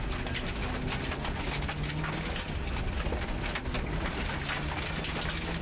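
Suzuki Swift rally car's engine running hard, heard from inside the cabin, its note climbing twice as it accelerates. Loose gravel clatters and pings continuously against the underbody and wheel arches.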